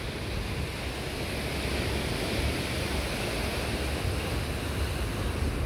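Sea surf breaking and washing against a rock breakwater, a steady rush, with wind buffeting the microphone.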